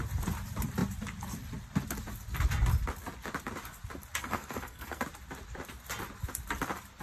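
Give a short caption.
Scattered raindrops tapping irregularly as a thunderstorm dies down.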